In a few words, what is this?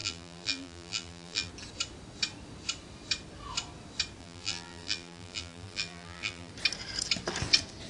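turn signal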